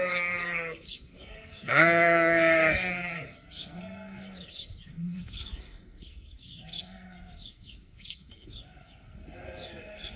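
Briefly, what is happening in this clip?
Sheep from a Suffolk and Poll Dorset flock bleating: a string of long, wavering bleats one after another.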